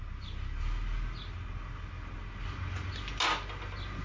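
Small parts and their packaging being handled in a cardboard box: light clicks and rustling, with one sharp crinkle of packaging about three seconds in, over a steady low background rumble.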